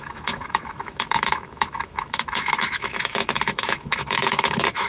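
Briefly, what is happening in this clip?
Rapid, irregular metallic clicking and rattling as a bolt is threaded by hand through a steadicam's aluminum frame into the grip's half shaft and tightened.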